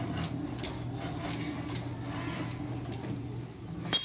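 A Bharat 10 hp single-cylinder diesel engine being hand-cranked by its starting handle: a steady low hum with regular beats that stops about three and a half seconds in. A loud, ringing metallic clink of the handle follows near the end.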